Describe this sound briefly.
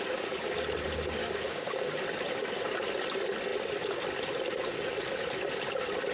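Creek water rushing steadily.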